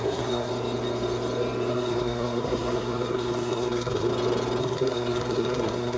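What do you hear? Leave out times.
Metal lathe running steadily, spinning a Stihl MS 500i chainsaw cylinder while a cutting tool takes a slow finishing pass off its base face.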